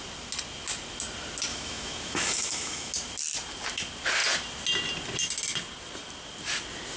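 Scattered light metal-on-metal clicks and clinks of a hand driver and bolt as the bolt is run down through a locking washer into an outboard motor's reed valve plate, with a quick run of ticks about five and a half seconds in.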